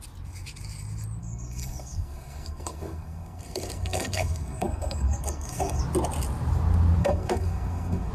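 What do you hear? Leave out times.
Hammer striking a screwdriver driven as a chisel into a VW T4 Transporter's rotten steel sill, knocking out expanding foam and filler.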